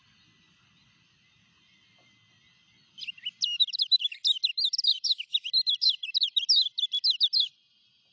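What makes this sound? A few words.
white-eye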